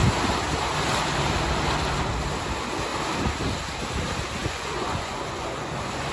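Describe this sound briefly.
Strong monsoon thunderstorm wind gusting with wind-driven heavy rain, swelling and easing in waves, with wind rumbling on the microphone.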